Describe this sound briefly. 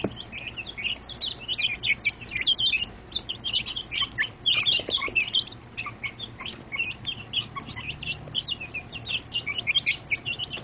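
A brood of young chicks peeping.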